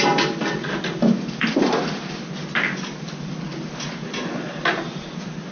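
Pool balls clicking: a cue striking the cue ball and balls knocking together, several sharp clicks spread over a few seconds.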